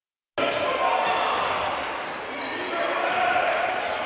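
Silence for about half a second, then the live sound of a basketball game cuts in suddenly: a ball bouncing on the hardwood court among players' and spectators' voices, echoing in a sports hall.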